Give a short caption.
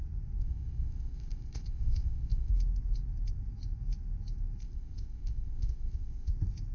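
Inside the cabin of a moving 2007 Mercedes ML320 CDI.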